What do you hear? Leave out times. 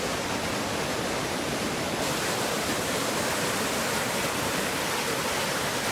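Waterfall rushing: a loud, steady noise of falling water, unbroken throughout.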